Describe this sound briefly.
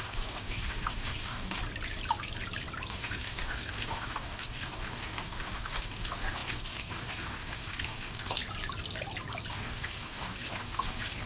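Water dripping and trickling steadily over a low hum, scattered with small ticks.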